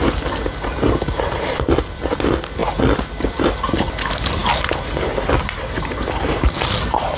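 Close-up crunching and chewing of a mouthful of shaved ice: dense, irregular crisp crackles, with a few sharper clicks, the clearest about one and a half seconds in.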